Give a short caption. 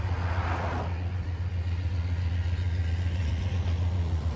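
Freight train cars rolling past.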